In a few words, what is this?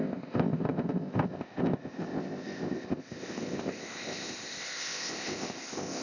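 jet airliner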